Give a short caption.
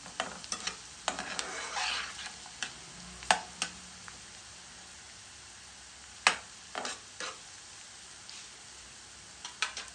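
Potato cubes and chopped onion sizzling steadily as they fry in a non-stick pan. A spatula stirs and scrapes through them, with sharp knocks of the spatula against the pan now and then.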